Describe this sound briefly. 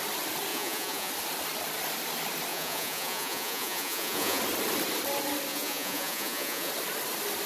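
Steady rush of splashing water from an indoor pool's water-play features, buckets and spouts pouring water into the pool, with the hot tub's jets churning.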